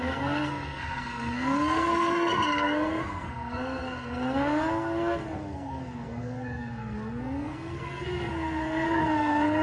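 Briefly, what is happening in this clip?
Gymkhana car's engine revving hard.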